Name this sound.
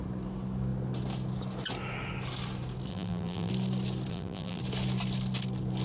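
packaging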